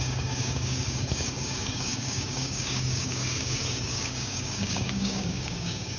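A whiteboard being wiped clean: a quick run of short rubbing strokes across the board's surface, over a faint steady hum.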